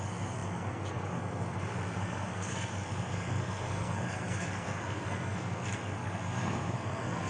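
Fiber laser cutter cutting sheet steel: a steady high hiss from the assist-gas jet at the cutting head, which comes on at the very beginning, with short crackles through it over a constant low machine hum.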